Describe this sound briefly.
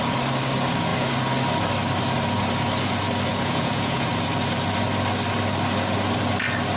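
Pork in shrimp-paste and vinegar sauce sizzling and simmering in a nonstick frying pan, over a steady low mechanical hum. A metal ladle stirs the pork, giving a few light clicks.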